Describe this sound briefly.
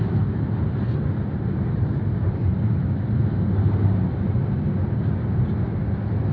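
Loaded container wagons of a freight train rolling past close by: a steady rumble of steel wheels on the rails, with occasional faint clicks.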